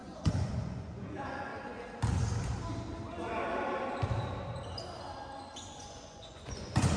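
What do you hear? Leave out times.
Volleyball being struck by hands and forearms during a rally, a series of sharp slaps and thuds that echo in a large gym hall, amid players' shouts and calls.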